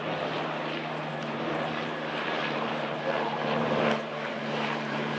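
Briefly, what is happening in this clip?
A steady engine drone over a rushing noise.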